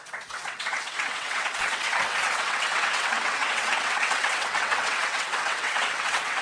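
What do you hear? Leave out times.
Audience applauding.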